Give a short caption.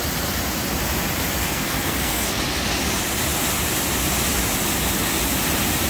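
Waterfall pouring steadily into a pool: a constant, even rush of falling water.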